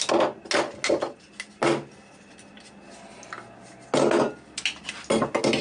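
Metal hand clamps being unclipped and set down on a wooden workbench: a run of clattering knocks and clicks, a pause of about two seconds, then a second run.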